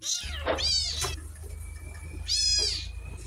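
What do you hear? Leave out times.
Young kitten meowing over and over while being bathed and towel-dried.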